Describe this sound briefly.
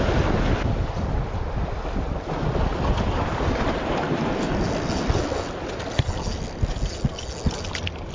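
Wind buffeting the microphone over small waves washing against jetty rocks, a steady rushing noise.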